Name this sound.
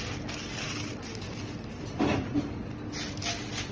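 factory machinery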